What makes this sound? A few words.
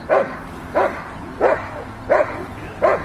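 dog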